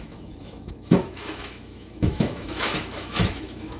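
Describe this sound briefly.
A homemade box-built toy vacuum cleaner being pushed, knocked and scraped across a tile floor: irregular clunks and thumps.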